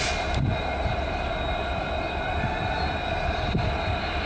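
WDG4 diesel-electric locomotives in multiple, with EMD 16-cylinder two-stroke engines, running steadily with a whine as they approach slowly. There is a brief hiss at the very start and two short low thumps, about half a second in and near the end.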